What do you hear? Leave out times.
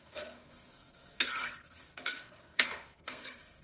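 Cashews and peanuts frying in hot oil in a clay pot.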